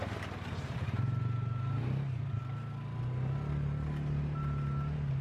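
A vehicle's engine running steadily, with a backup alarm beeping about once a second that starts about a second in.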